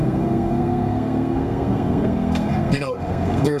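Twin-turbocharged V12 of a 2009 Mercedes-Benz S600 pulling hard under heavy throttle, a steady engine note heard from inside the cabin as the car gains speed quickly.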